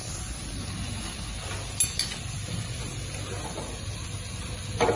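Oil sizzling steadily under grated-potato patties frying in a frying pan, with two quick sharp clinks of cookware about two seconds in and a short knock near the end.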